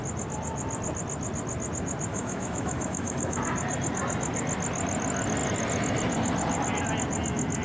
Sabado Tarde Rd, Goleta, CA, USA - Sabado at Night
Recording taken at night on Sabado Tarde Road. Crickets and some sort of bird can be heard as well as the street activity such as bicyclists riding by.
Santa Barbara County, California, USA, 22 October 2019